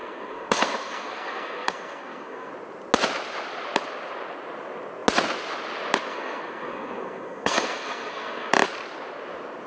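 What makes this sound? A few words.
firework cake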